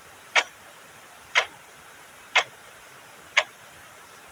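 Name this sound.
clock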